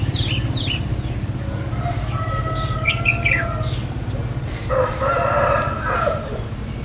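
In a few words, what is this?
bulbul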